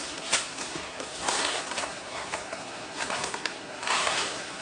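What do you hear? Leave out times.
Cardboard cake-mix boxes and the plastic packets inside them rustling and crinkling as they are pulled out, in several short bursts, over a faint steady hum.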